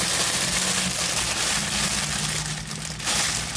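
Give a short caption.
Plastic wrapping crinkling loudly as a wrapped bun is handled and unwrapped.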